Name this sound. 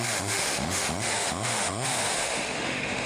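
chainsaw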